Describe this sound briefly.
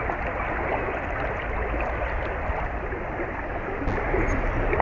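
Shallow river rippling over a gravel and rock bed, a steady rushing babble, with two brief knocks.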